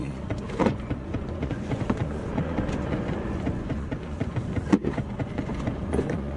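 Chevrolet Tavera's engine and drivetrain running as it pulls away in first gear, heard from inside the cabin as a steady low rumble with an engine note that rises slightly near the end. A few sharp clicks sound over it. The owner finds it smooth, with little engine noise for its 170,000 km.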